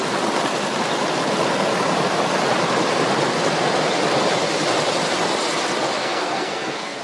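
Gauge one model train running past close by, its wheels rolling on the track as a steady rushing noise that swells as the coaches pass and fades near the end.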